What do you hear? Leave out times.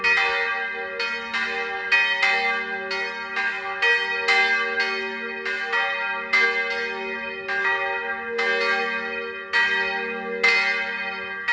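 Swinging church bell ringing for a service.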